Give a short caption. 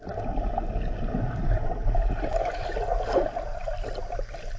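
Underwater sound picked up by an action camera held below the surface while snorkelling: muffled water churning and bubbling, with a steady drone throughout.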